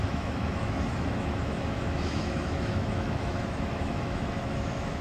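Norfolk Southern double-stack intermodal freight train rolling past: a steady rumble of steel wheels on rail from the passing well cars.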